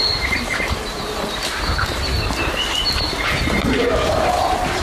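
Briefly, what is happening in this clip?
Small birds chirping in short high notes, with footsteps and handling noise on the walkway.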